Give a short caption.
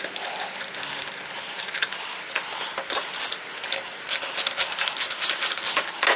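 Rapid metallic clicks and clinks of a wrench working the carburetor's manifold bolts and of the metal parts being handled.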